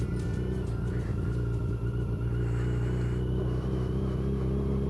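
Yamaha FJR1300's inline-four engine running at a steady, even pitch as the motorcycle rides along, heard from the rider's position.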